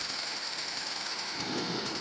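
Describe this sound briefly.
Large hand-held power tool running continuously, a loud steady machine noise with a strong hiss.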